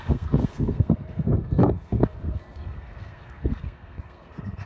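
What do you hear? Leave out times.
Wind buffeting the microphone.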